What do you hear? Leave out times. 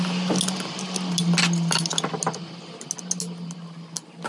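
Handling an Airbus A320neo desktop model and its plastic stand: scattered clicks, taps and knocks of hard plastic parts being fitted and moved.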